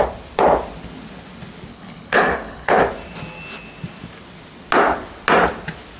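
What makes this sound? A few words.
hammer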